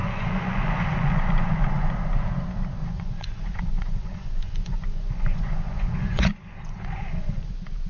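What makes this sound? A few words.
wind noise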